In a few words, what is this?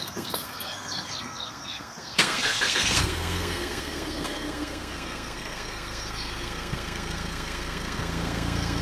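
car engine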